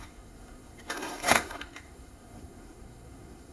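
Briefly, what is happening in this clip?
A few brief scuffs and knocks of someone moving about on a debris-strewn floor, over faint room tone.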